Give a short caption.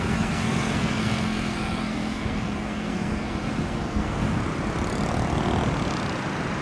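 Jet airliner engines running.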